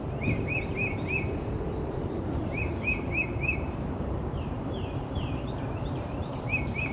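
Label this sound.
bird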